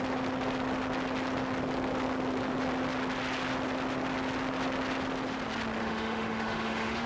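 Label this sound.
model airplane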